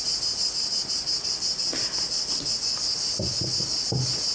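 Crickets chirping steadily in a high-pitched, fast-pulsing trill, with a few soft knocks in the second half.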